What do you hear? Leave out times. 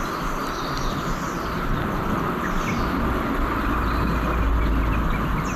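Birds calling with short falling chirps several times over a steady outdoor hiss.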